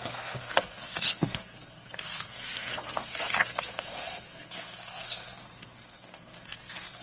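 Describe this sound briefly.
Paper pages of a softcover coloring book being turned and smoothed flat by hand: continual rustling and crinkling with sharp page flicks.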